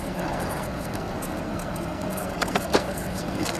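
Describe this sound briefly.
TYM 2515H compact tractor's three-cylinder diesel engine running steadily under backhoe work.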